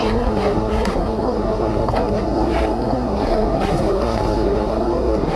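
A steady low electrical hum, made of several even tones, with a few faint ticks and rustles over it.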